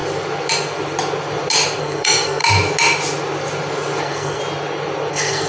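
A steel spoon clinking and scraping against a glass mixing bowl as thick gram-flour batter is scraped out into a steel pot: about six sharp clinks in the first three seconds, then a short soft scraping noise near the end.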